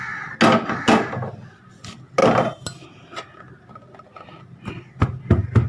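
Square metal baking tray knocked several times against the work surface to settle freshly poured Mysore pak mixture: two sharp knocks about a second in, another a second or so later, then three quick knocks near the end.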